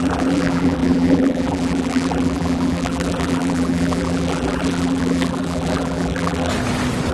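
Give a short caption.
High-performance offshore powerboats passing at speed, one after another: a steady, loud engine drone over water and wind noise on the microphone.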